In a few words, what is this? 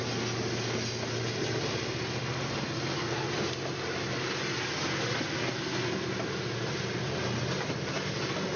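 freight train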